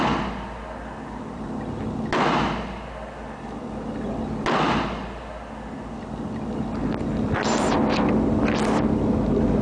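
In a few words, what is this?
revolver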